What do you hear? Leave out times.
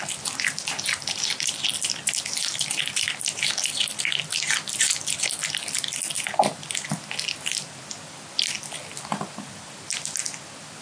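A white Pomeranian chewing dog-safe napa cabbage kimchi.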